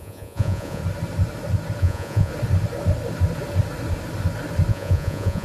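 Diesel locomotive engine idling close by, a low, uneven throbbing of about four pulses a second over a faint hum, starting abruptly just under half a second in.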